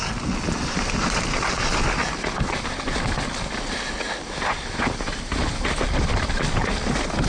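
Ghost Riot enduro mountain bike descending a muddy forest singletrack at speed: steady rush of tyres on dirt and wind, broken by frequent sharp clatters and knocks from the bike over bumps and roots, which come thicker in the second half.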